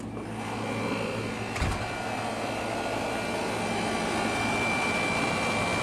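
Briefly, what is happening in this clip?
Carrier International Series 27,500 BTU air conditioner running with its fan and compressor going.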